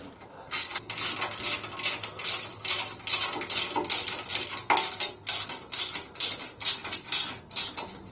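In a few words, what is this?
ratchet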